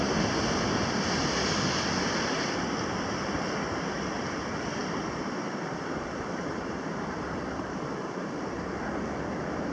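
Ocean surf breaking against a rock jetty: a steady rush of waves and foaming water.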